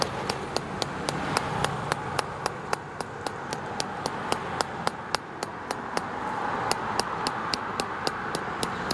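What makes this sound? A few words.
scrubbing brush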